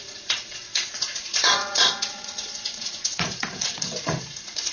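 Pieces of pork sizzling and crackling in hot oil in a metal wok, with many small pops. About one and a half to two seconds in, two loud metallic clanks ring out, followed by a few softer knocks.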